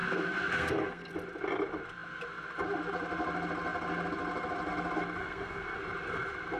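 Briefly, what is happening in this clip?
Volvo 240 estate banger race car's engine running and revving, heard from inside the stripped-out cabin.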